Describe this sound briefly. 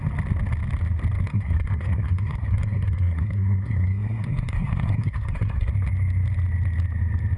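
Suzuki SV650 V-twin race engine under heavy wind rush, accelerating hard.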